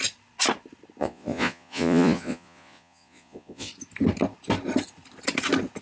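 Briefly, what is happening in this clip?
Hand-work noise from taking apart a small gas-powered hand drill on a wooden bench: the metal tool clunking and scraping as it is turned over, and small metal parts clicking and clinking into a steel parts tray. Irregular knocks and rattles.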